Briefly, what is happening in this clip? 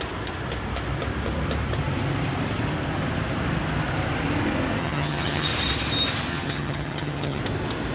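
Steady street traffic noise with a low rumble and a run of faint, evenly spaced ticks.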